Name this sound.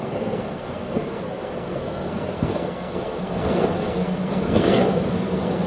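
boat engine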